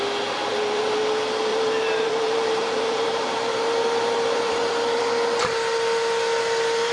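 Dyson DC25 ball upright vacuum's 11-amp motor running at full speed with a steady whine. A single sharp click comes about five and a half seconds in, and the pitch lifts slightly near the end.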